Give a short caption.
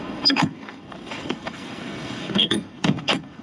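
Old RV door's metal paddle latch clicking and the door knocking against its frame.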